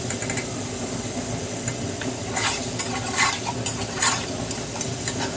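Spatula stirring chicken pieces browning in a large nonstick pot: a few scattered light scrapes and clicks against the pot, most of them in the middle and near the end, over a faint steady low hum.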